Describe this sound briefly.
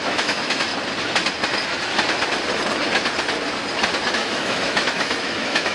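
Freight cars of a CSX train (hoppers, tank cars and boxcars) rolling past close by: a steady rumble with a rapid clickety-clack of wheels over the rail joints. A faint high wheel squeal comes and goes.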